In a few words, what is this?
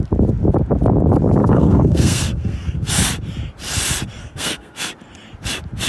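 plastic bag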